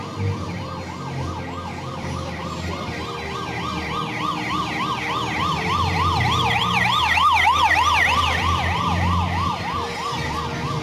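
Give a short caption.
Motorcycle siren sounding a fast yelp.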